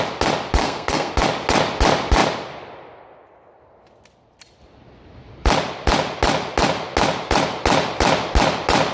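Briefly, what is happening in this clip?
A shot timer's start beep.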